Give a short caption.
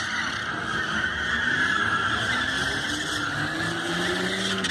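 Car tyres squealing in a long, wavering screech as the car spins doughnuts, with its engine held at high revs underneath.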